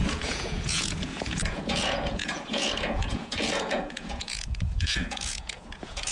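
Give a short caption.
Hand socket ratchet wrench clicking in repeated runs of quick strokes with short pauses, driving concrete screws that anchor a steel solar-panel mount to a masonry block.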